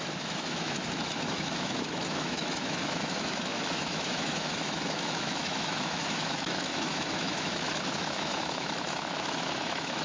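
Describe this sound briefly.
Propeller-driven aircraft engines running loudly and steadily.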